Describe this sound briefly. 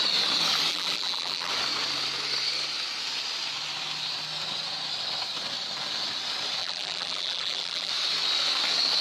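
Electric model train running on the layout's track: a steady whirr of the motor and wheels.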